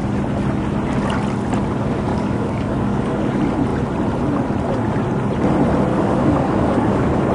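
Water washing against the hull of a felucca under sail, with wind on the microphone and a steady low hum underneath. The sound thins abruptly near the end.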